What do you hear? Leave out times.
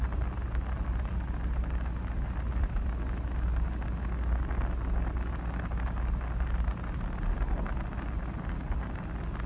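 Steady road and tyre noise with a low rumble, heard from inside a car cabin at expressway speed.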